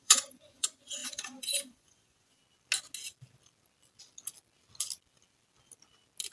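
Close-miked eating sounds of fried instant noodles: several short crackly bursts of chewing and slurping, with light fork-on-metal-tray scrapes.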